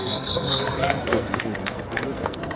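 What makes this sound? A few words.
whistle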